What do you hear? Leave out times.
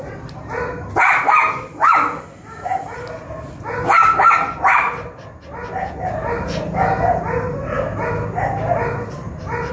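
Dog barking in three short runs of two or three sharp barks, with steady whining and whimpering between them.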